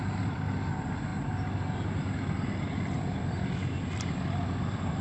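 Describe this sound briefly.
A steady low rumble throughout.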